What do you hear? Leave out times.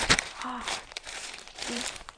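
Plastic packaging bag crinkling and rustling as it is handled.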